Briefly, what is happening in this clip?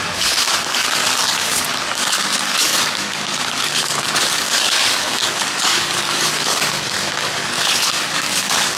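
Newspaper wrapping crinkling, rustling and tearing as hands pull it off a packed plant, in a long string of irregular crackles.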